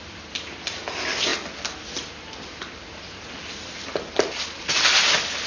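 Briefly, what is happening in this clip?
Cardboard shipping box being opened by hand: a few short scrapes and rustles as the taped seam is cut and the flaps are pulled apart.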